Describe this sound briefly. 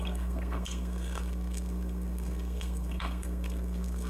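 Close-miked eating of seasoned corn on the cob.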